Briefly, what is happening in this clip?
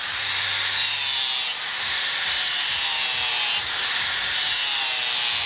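Handheld angle grinder with a flap disc grinding a steel sword blade. A steady high grinding hiss whose pitch dips and rises as the disc bears on the steel.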